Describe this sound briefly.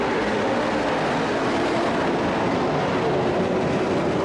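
A pack of dirt-track race trucks running at speed around the oval, their engines blending into one loud, steady drone with several engine tones shifting slightly in pitch.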